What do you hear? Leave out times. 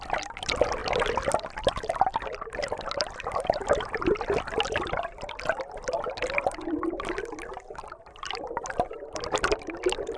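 Creek water rushing past a rock, heard underwater through an Ambient ASF-1 MkII hydrophone: a dense, steady water rush with many small clicks and pops.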